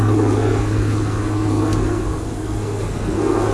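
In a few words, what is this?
engine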